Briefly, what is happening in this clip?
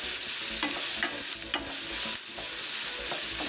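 Chopped onions, coconut bits, ginger and garlic sautéing in oil in a nonstick frying pan, sizzling while a wooden spatula stirs and scrapes them.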